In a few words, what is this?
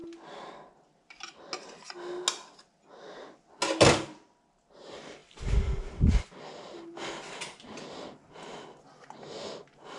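potato ricer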